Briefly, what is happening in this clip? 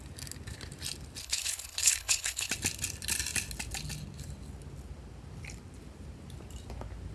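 Rapid, crisp crackling and clicking as small plastic toys and decorations are handled over a tray of slime.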